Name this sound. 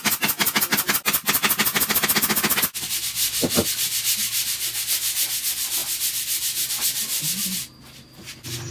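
nail gun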